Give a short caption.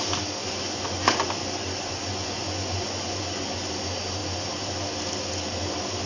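Steady whir of a vacuum drawing air up through a homemade PVC-pipe cacao winnower.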